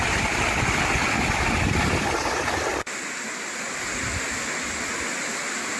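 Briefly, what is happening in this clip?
Steady rush of a waterfall.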